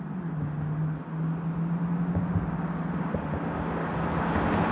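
A car approaching at a steady speed: a steady low engine drone and tyre noise grow louder as it nears, then the sound cuts off suddenly near the end.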